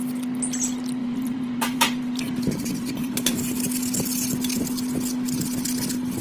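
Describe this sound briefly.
Hands washing a metal shaft in a basin of water: soft splashing, dripping and small clicks of the part being turned and scrubbed, over a steady low hum.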